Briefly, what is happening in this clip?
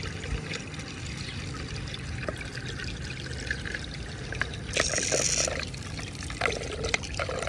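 Muddy floodwater draining down a cleared storm drain, swirling into the drain holes with a steady trickling pour. A few louder splashy surges come through.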